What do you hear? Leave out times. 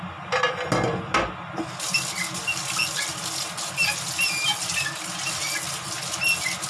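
A couple of knocks.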